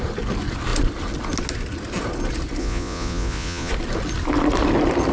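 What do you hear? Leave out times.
Bicycle riding noise: tyres rolling along a park path over a low rumble, with scattered sharp clicks and rattles.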